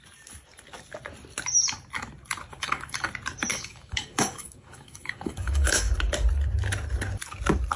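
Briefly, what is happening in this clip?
A chocolate Labrador chewing raw meat: irregular sharp crunches and wet tearing as it works the piece between its teeth.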